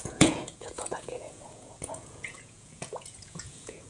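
Plastic bottle of Pokka Lemon 100 lemon juice being handled and opened, with a sharp click about half a second in, then small clicks and drips as the juice is shaken out over the fried food.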